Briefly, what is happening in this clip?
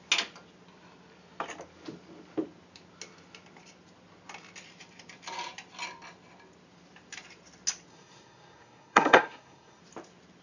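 Scattered small metallic clicks and clinks of hand tools and wiring connectors being handled on an engine.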